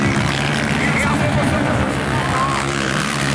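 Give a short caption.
Several motocross bikes racing around the track, their engines revving up and down over and across one another.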